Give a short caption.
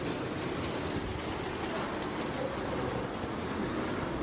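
Friction car wash in full cycle: a spinning multicoloured side brush scrubbing the car's body while water sprays on the car, a steady loud wash of noise.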